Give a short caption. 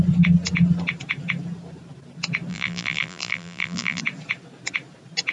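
Typing on a computer keyboard: quick runs of key clicks broken by short pauses, over a faint steady low hum.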